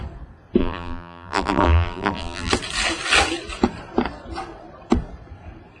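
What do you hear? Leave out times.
Stadium Club baseball cards being handled and flipped through by hand: a run of sharp clicks and snaps.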